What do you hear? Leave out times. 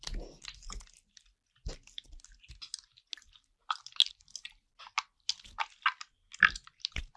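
Slime being squished and stretched by hand.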